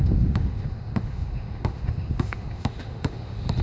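Basketball bouncing on an outdoor hard court, heard as irregular sharp thuds a few times a second.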